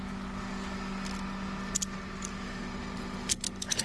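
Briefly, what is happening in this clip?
Engine of the lifting machine running steadily with an even low hum as a pickup truck's cab is hoisted off its frame on straps.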